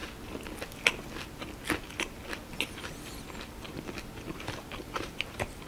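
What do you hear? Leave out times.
Close-miked crunching and chewing of breaded fried cheese sticks: crisp bites into the crust and chewing.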